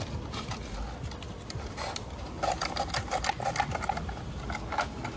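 A plastic bag of flour crinkling as it is squeezed and poured, with a quick run of crackles from about halfway through.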